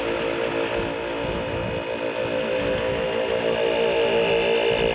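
Portable air compressor running steadily with a fast, even chugging pulse, pumping a four-wheel-drive's tyre back up after running at low off-road pressure.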